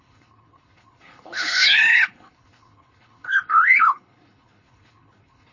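Black-naped oriole (kepodang) calling: a harsh, drawn-out call lasting about a second, then about a second later a short, liquid whistled phrase that loops up and down. A faint steady tone runs underneath.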